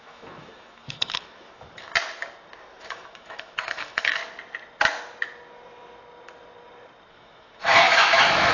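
A few sharp clicks and knocks as the handlebar controls are handled. Then, nearly eight seconds in, the 2018 Honda Grom's 125 cc single-cylinder engine starts suddenly and runs on, easing slightly in level as it settles.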